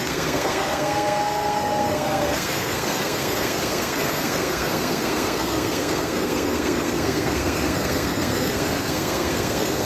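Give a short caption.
Three-rail O-gauge model trains running: a steady, loud rumble and rattle of wheels and motors on the metal track.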